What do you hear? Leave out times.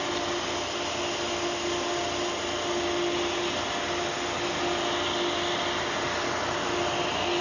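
A steady machine drone.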